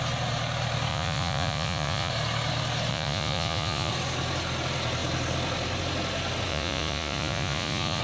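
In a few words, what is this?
tractor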